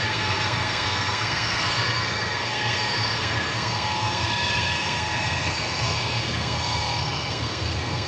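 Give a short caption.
Il-76LL flying testbed taxiing past with its four turbofans running, one of them a PD-14 under test.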